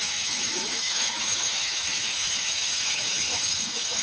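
A steady high hiss with no clear onset or change.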